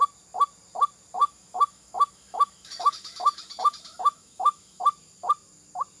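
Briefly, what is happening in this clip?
White-breasted waterhen calls.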